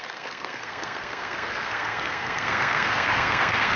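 Large audience applauding, starting faint and building over the first three seconds into steady applause.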